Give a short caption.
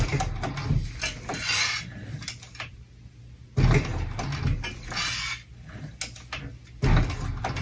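Industrial sewing machine top-stitching a vinyl pouch in three long runs. Each run speeds up, runs steadily and slows to a stop. Between the runs are pauses with short bursts of stitching.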